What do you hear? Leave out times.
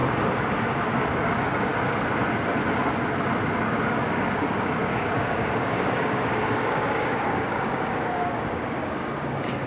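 Interior running noise of a Tatra T3 tram on the move: a steady rumble of wheels and car body on the rails.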